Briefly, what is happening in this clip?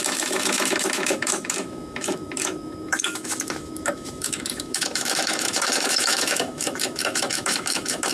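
Hand socket ratchet clicking in fast runs as a bolt is turned.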